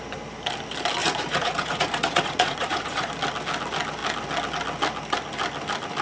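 Metal wire whisk beating liquid cold-process soap batter in a plastic measuring cup: a fast, uneven clicking and scraping of the wires against the cup, roughly three strokes a second, as the purple colour is whisked in.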